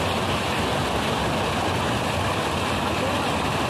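Fast current of water rushing steadily through a concrete channel: water let out in a rush from a store held back upstream, driving fish into a net.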